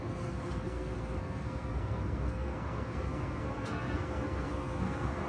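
Hong Kong MTR M-Train running as it pulls away from the platform into the tunnel: a steady low rumble from the wheels and running gear, with a constant hum underneath.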